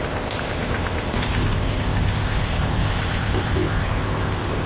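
Street traffic: a motor vehicle's engine running with a steady low hum, which grows firmer after about a second and a half, over general road noise.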